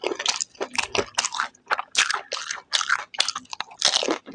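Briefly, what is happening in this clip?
Close-miked crunching and chewing of golgappa (pani puri) eaten whole: crisp hollow fried puri shells cracking between the teeth with wet chewing of a cheese and corn filling, bite after bite.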